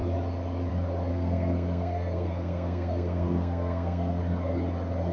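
Steady drone of a Piper PA-28 Warrior's four-cylinder Lycoming engine and propeller, heard from inside the cabin in level flight.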